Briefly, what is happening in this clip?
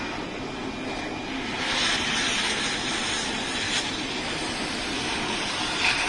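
Shop vacuum running, its hose sucking air and loose debris out of the engine's intake ports.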